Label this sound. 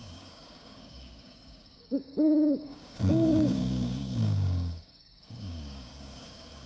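night ambience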